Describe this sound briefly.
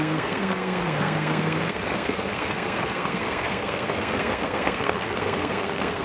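Heavy rain falling steadily, an even hiss of drops on ground and roofs.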